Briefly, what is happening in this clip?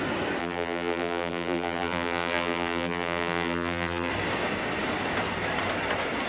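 A freight train's curtain-sided wagons rolling steadily past: a continuous rumble of steel wheels on rail.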